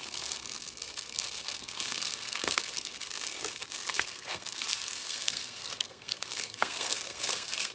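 Thin clear plastic bag crinkling and rustling as a laptop is slid out of it, with a few sharp clicks along the way.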